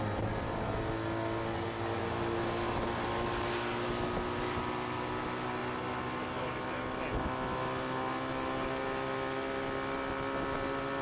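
Tuk tuk's small engine running loud beneath the rider, its note climbing slowly as it picks up speed along the road.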